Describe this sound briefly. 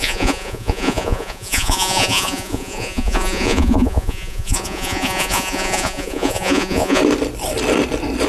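Biting and chewing chunks of fluffy humidifier frost: dense, irregular crunching with many small crackles.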